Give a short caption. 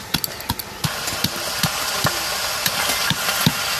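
Stone pestle pounding garlic, ginger and green chillies on a flat stone grinding slab (sil-nora).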